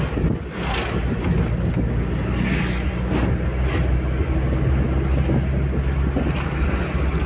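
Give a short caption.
Steady low drone of a moving car's engine and tyres on the road, heard from inside the cabin.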